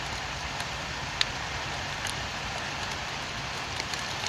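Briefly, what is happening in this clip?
Steady rain falling, a dense even hiss with scattered sharp drip taps on hard surfaces standing out above it. A low steady rumble runs underneath.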